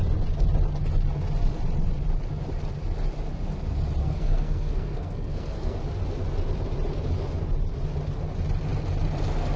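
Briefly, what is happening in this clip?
Heavy rain drumming on a moving car's roof and windscreen, heard from inside the cabin, over a steady low rumble of road and engine noise.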